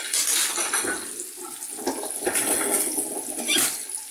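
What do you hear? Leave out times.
Pan of sliced onions sizzling, with pots and utensils clattering several times.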